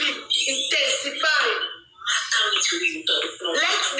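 A woman talking in a high, lively voice through the audio of a screen-recorded phone live stream, with a short break about two seconds in.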